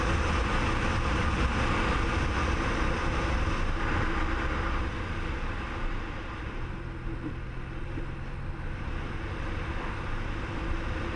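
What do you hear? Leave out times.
BMW R1200R flat-twin (boxer) motorcycle engine running at a steady cruise, heard under wind rushing over the camera microphone.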